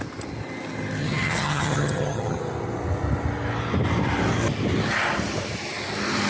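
Road traffic passing by on a highway, three vehicles in turn, each swelling up and fading away.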